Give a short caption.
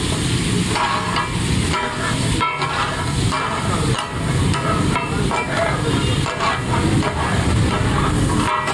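Mutton chops sizzling on a hot tawa.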